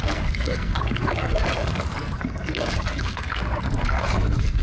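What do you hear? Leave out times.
Kayak paddles dipping and splashing in calm water, with water trickling and dripping off the blades between strokes, over a steady low rumble.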